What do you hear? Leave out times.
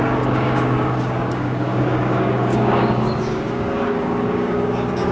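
A steady droning hum made of several tones together.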